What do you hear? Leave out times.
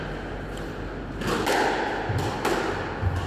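Squash rally.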